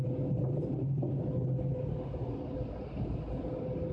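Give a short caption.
Automatic car wash machinery, most likely the blower dryers at the tunnel exit, running with a loud, steady roar and a steady hum, heard from inside the car.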